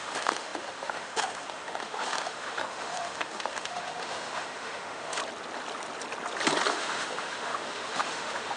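Lake water lapping against a rocky shoreline, with footsteps crunching over gravel and stones. About six seconds in, a louder splash as a catfish is released back into the water.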